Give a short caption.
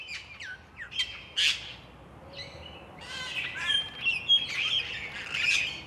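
Cape Parrots calling.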